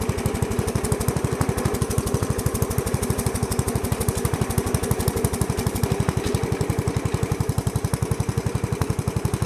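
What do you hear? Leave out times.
Lawn tractor engine running steadily with a rapid, even firing pulse while the tractor drives over grass.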